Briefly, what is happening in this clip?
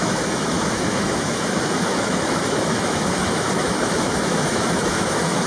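Small waterfall: creek water pouring down a narrow rock chute in a steady rushing splash, growing gradually louder.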